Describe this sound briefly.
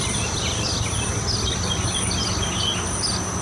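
Honey bees buzzing faintly around an open hive.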